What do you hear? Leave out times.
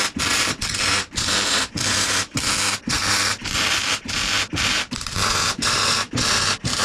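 MIG welder stitch-welding steel box section.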